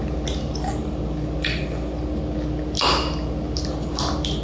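Metal fork clinking against a ceramic bowl of salad: a few sharp clicks, the loudest about three seconds in with a brief ring.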